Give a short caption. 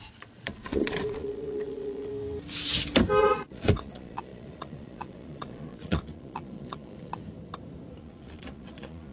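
Audi A8L electric window motor running as the door glass moves.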